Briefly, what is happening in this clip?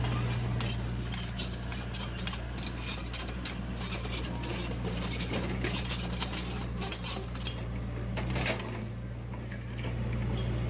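Remote-control toy construction machines working in sand.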